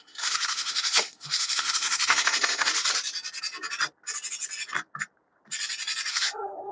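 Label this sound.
rubbing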